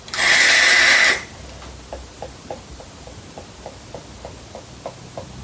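A person vaping from two mods at once draws one forceful breath of about a second through the vapes' airflow, close to the microphone, before blowing out a big cloud. It is followed by faint, even ticking, about three ticks a second.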